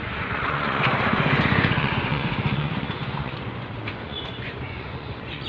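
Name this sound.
motor vehicle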